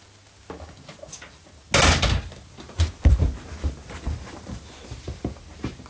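A loud bang about two seconds in, then two heavy thuds and a run of quick, lighter knocks: a person running footsteps along a hallway.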